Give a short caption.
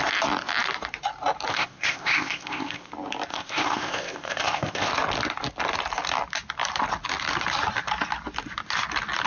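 Scissors snipping and clicking at the plastic fastenings that hold a doll to its cardboard backing, with crinkling and rustling of the card and packaging as it is handled. Irregular sharp clicks throughout.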